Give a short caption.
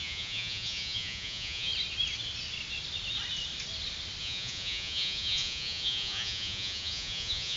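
Many birds chirping and singing at once, a dense run of short high calls with no pause, over a low steady background rumble.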